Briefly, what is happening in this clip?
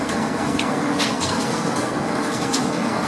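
Interior noise of a Heuliez GX417 articulated bus: a steady drone of engine and running noise.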